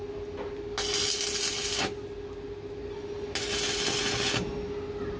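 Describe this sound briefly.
Electric arc welding on steel bar.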